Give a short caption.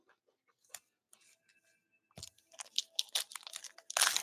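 Foil wrapper of a Panini Prizm basketball retail pack being torn open and crinkled by hand.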